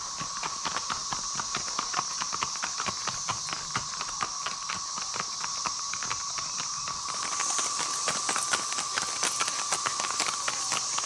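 Hooves of a group of horses clip-clopping as they walk past, the hoofbeats growing louder and denser about seven and a half seconds in. Underneath runs the steady drone of a 13-year periodical cicada chorus.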